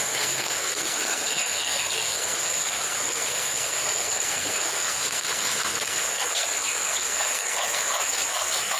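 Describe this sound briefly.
Machete blade cutting and shaving a block of wood in short repeated strokes.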